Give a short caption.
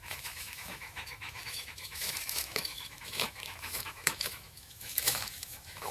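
Hand trowel digging and scraping into dry, stony soil in a run of short, irregular scrapes.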